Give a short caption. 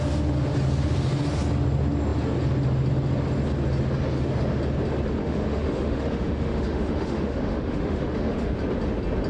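Freight train passing.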